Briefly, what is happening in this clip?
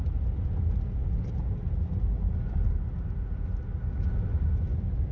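Steady road and tyre rumble of a car driving at highway speed, heard from inside the cabin.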